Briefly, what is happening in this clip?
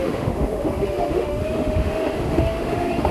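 Wind buffeting the microphone and road rumble from a moving bicycle, with scattered small rattles. Over this runs a steady whine that slowly rises in pitch.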